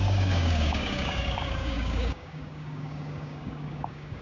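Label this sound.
bus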